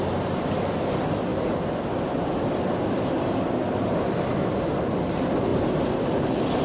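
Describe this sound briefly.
Ocean surf.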